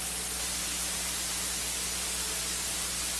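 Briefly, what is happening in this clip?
Steady static hiss with a low electrical hum, the recording's own noise.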